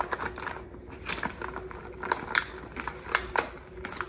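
Small craft beads being raked and picked through by fingers in a plastic tray: an irregular run of light clicks and crackles as the beads rub and tap against each other and the plastic.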